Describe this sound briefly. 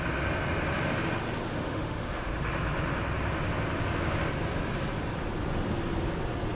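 Mercedes-Benz city bus engine running while the bus drives along, heard inside the cabin from the driver's seat. A high whine comes and goes, and there are a couple of short knocks.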